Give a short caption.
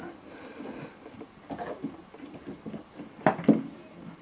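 Awl of a Victorinox Trailmaster pocket knife twisted by hand as it bores a hole through a wooden stick: a run of short, irregular creaks and scrapes of steel working into wood.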